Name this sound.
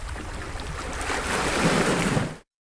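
ocean waves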